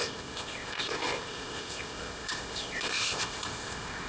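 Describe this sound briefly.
Aluminium and steel cooking pots and lids clattering as they are handled, a run of sharp knocks and clinks at irregular intervals.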